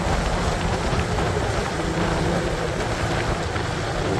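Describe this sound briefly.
Motorcycle on the move at road speed: wind rushing over the microphone behind the windscreen.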